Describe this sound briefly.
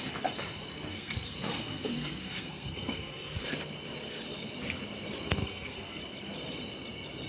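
Insects chirring steadily at a high pitch, with scattered faint clicks.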